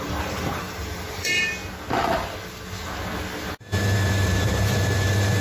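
Metal utensils on an aluminium cooking pot: one sharp ringing clink about one and a half seconds in and a lighter knock just after. From about four seconds in a steady low hum runs underneath.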